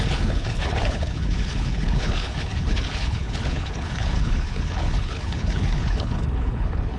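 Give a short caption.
Road bike on Bontrager R2 tyres rolling along a dirt road: steady tyre noise with many small ticks and rattles from the loose surface, under heavy wind buffeting on the microphone.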